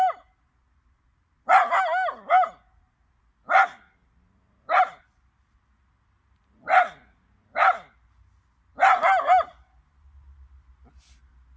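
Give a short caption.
Chinese crested dog crowing like a rooster.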